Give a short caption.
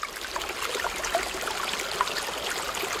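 Water trickling at a medium rate, a steady stream of small splashes and bubbling.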